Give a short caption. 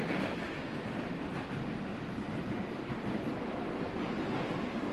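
London Underground Northern Line 1995 Stock tube train running at speed through a deep-level tunnel, heard from inside the carriage: a steady rumble of wheels on rail with irregular clacks and rattles.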